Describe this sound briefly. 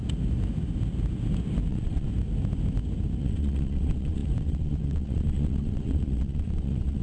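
Steady low rumble of Pratt & Whitney JT8D engine and airflow noise inside the passenger cabin of a Boeing 737-200 Advanced jetliner in flight.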